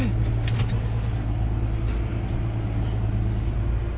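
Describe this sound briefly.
Valtra tractor's diesel engine running steadily, heard from inside the cab as the tractor drives over the silage clamp to pack it down.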